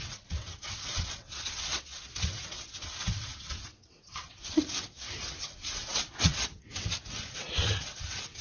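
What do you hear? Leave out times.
Clear plastic sheets crinkling and rustling irregularly as hands press and flatten a ball of minced chicken between them into a round burger patty, with soft low thumps now and then from the pressing hands.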